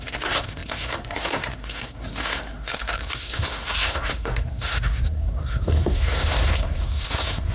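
Stack of painted paper pages being flipped and shuffled by hand: quiet, irregular papery rustles and swishes.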